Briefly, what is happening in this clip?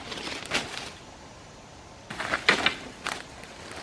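Dry leaves, twigs and undergrowth rustling and crackling in irregular bursts as a person moves through forest brush on foot.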